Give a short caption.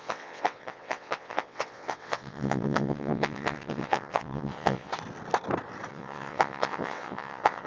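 Small hard wheels of a ride-on board rolling on a concrete sidewalk.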